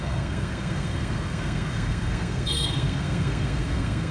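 Steady low rumble of city road traffic, with a short high beep a little under three seconds in.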